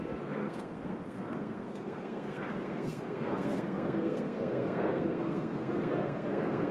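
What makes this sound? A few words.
train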